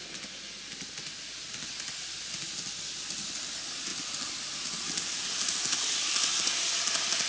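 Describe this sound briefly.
N-gauge model train (TOMIX Kintetsu 80000 series Hinotori) running on its track: a steady whirring hiss with many small clicks from the wheels on the rails.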